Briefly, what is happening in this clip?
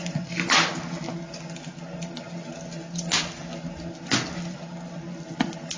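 Wood logs burning in a fireplace, crackling with sharp, irregular pops and snaps, some much louder than others, over a faint steady hum.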